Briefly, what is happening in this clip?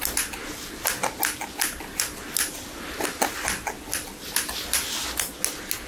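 Two pairs of scissors snipped in the air close to a microphone.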